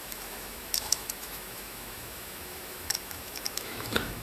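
A few faint, scattered clicks of a small precision screwdriver tip prying and scraping at the tiny white plastic parts of a wind-up chattering-teeth toy, otherwise near silence.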